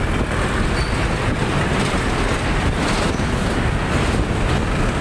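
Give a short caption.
Steady wind buffeting and road noise on a camera microphone riding along in traffic.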